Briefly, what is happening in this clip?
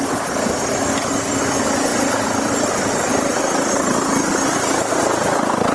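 Helicopter running: steady, loud rotor and engine noise.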